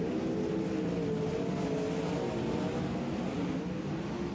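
Several sprint cars' V8 engines racing together, their pitch rising and falling as they lift and get back on the throttle. The sound fades slightly toward the end.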